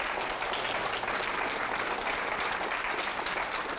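Audience applauding at the end of a talk, a steady patter of many hands clapping.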